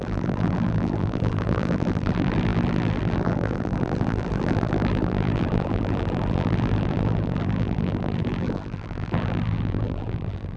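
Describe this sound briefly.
Car driving along a narrow road with wind buffeting the camera's microphone over engine and tyre noise.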